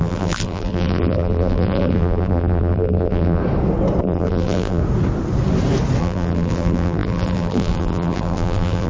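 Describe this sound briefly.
Clothes hangers clicking and scraping along a metal clothes rack as garments are pushed aside one by one.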